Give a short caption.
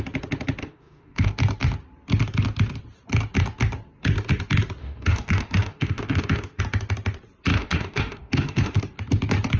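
Ducky One 2 Mini mechanical keyboard, foam-, tape- and penny-modded, being typed on quickly in runs of rapid keystrokes with short pauses between them.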